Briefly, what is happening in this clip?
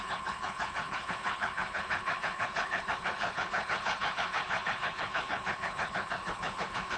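Strasburg Rail Road No. 90, a 2-10-0 steam locomotive, working a passenger train: a fast, even beat of exhaust chuffs.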